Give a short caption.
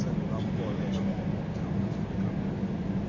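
Indistinct background voices over a steady low hum: the room noise of a large, busy hall.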